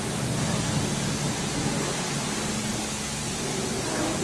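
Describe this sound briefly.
High-pressure car wash lance running.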